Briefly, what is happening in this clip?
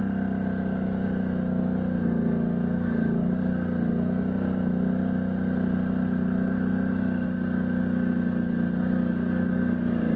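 Can-Am Outlander ATV engine running steadily under way.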